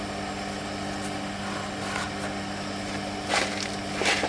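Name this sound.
pot of water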